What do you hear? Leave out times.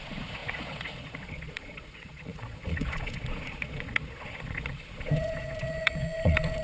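Choppy sea water sloshing and slapping against the hulls of a trimaran kayak, with scattered sharp knocks and clicks of gear on the boat.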